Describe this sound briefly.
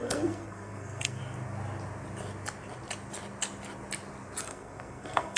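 Eating sounds: forks and spoons clicking and scraping against a plate and a metal food tray in small scattered clicks.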